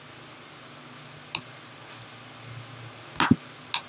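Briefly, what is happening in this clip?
Computer mouse button clicks against quiet room tone.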